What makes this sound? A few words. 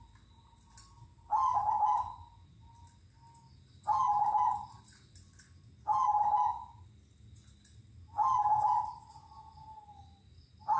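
zebra dove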